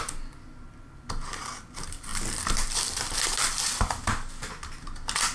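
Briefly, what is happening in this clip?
A paper-and-foil trading-card pack being torn open by hand, its wrapper rustling and crinkling in several stretches, with a few sharp taps in between.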